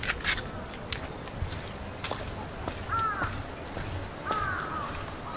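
Crows cawing, about three arched calls in the second half, with a few sharp clicks before them.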